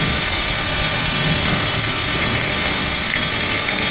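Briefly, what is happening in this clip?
Steady electrical mains hum, made of many even tones at a constant level, with a few faint short clicks over it.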